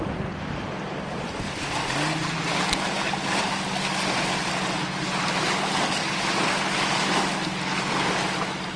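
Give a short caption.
Motorboat running on a lake: a steady engine hum under rushing water and wind buffeting the microphone.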